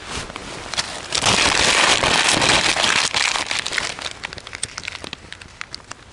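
Newspaper crumpling and dry twigs crackling as a campfire is laid. The sound is loudest for about two and a half seconds from about one and a half seconds in, full of small sharp ticks.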